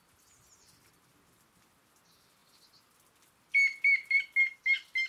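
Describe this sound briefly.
Grey-headed woodpecker singing: five series of clear whistled notes, each a run of about six to ten evenly spaced notes that starts loud and fades away.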